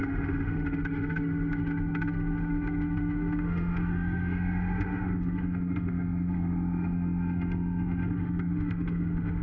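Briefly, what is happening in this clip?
Rally-prepared Ford Fiesta ST's engine running steadily at cruising speed, heard from inside the caged cabin.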